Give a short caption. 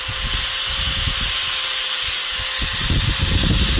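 Small electric angle grinder running with a steady whine, its disc grinding in several rough bursts against the thin aluminum tube of a laser pointer.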